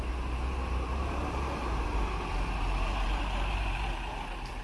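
Three-axle Alexander Dennis Enviro double-decker bus driving past close by, its diesel engine running with a deep, steady hum. It is loudest about two to three seconds in and fades slightly near the end as the bus pulls away.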